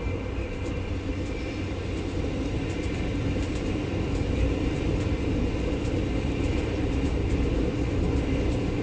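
Long-distance passenger train running, heard from inside the carriage: a steady low rumble of the wheels on the rails, with faint scattered ticks.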